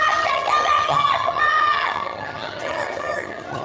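Spectators shouting encouragement in a gym, high-pitched voices calling out over each other, loudest in the first two seconds and then dropping off. A dull thump about a second in.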